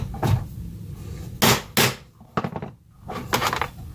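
A screwdriver and small salvaged metal parts handled on a wooden workbench: a click and a couple of light knocks, then two loud, sharp knocks about half a second apart in the middle, and light clattering near the end.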